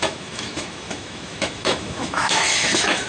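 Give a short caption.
Dry twigs and sticks being snapped and handled as they are laid into a clay cookstove (chulha): a string of faint, irregular clicks and cracks.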